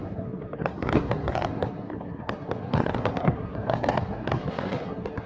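Many fireworks going off at once: a dense, irregular barrage of sharp bangs and crackling pops, with a continuous noisy din between them.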